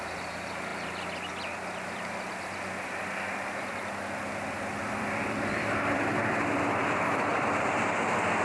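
Diesel engine of a loaded logging truck droning steadily, growing louder from about halfway through as the truck approaches.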